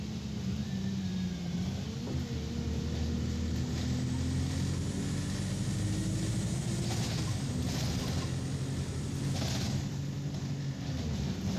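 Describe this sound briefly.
Wright StreetLite Max micro-hybrid bus heard from inside the saloon as it drives.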